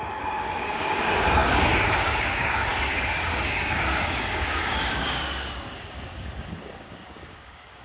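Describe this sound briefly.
Red double-deck regional passenger train passing on the line.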